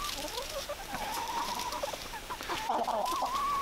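A flock of chickens clucking softly, with faint drawn-out calls.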